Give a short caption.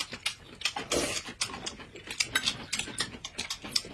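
Close-up eating sounds: noodles being slurped and food chewed with wet smacking, in quick irregular bursts.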